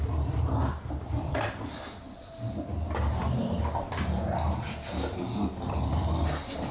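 Two English bulldogs play-fighting, with low, irregular growling and grunting and a few short sharp noises.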